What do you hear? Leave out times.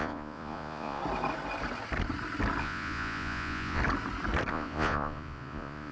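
Bicycle ride through city traffic heard from a bike-mounted camera.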